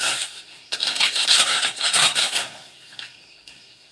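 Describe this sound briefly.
Lumps of mangrove charcoal being sawn back and forth with a long blade to cut them to an even size.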